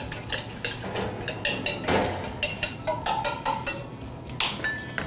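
A metal spoon stirring vinaigrette in a small stainless steel bowl, clinking quickly and repeatedly against the metal. A sharper, ringing clink comes about a second before the end.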